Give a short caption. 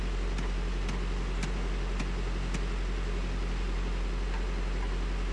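A diesel engine idling steadily, a loud, even low hum.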